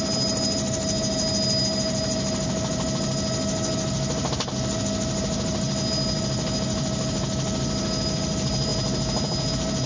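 Bell 206B3 JetRanger in cruise flight, heard from inside the cabin with the doors removed. Its Allison 250 turboshaft gives a steady whine, and the rotor a fast, even beat, over wind rushing through the open doorways. A brief click comes about four seconds in.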